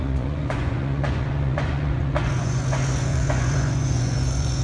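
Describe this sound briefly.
Construction-site noise in an underground subway-station excavation.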